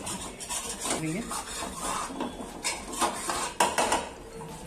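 Steel ladle scraping and clinking against a stainless steel pan, stirring flour in butter as it is roasted into a thickener for soup. Repeated scrapes and knocks, fewer and quieter near the end.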